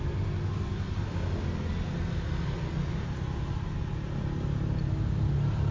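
Low, steady engine rumble of a running motor vehicle, growing a little louder near the end.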